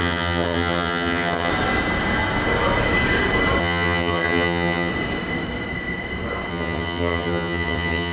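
c2c Class 357 Electrostar electric multiple unit moving through the platform, giving a steady rumble with several high-pitched steady tones above it. There is a run of light clicks around the middle.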